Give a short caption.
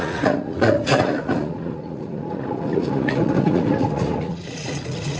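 Knocks, scrapes and rattles as a barge slung from a crane is handled.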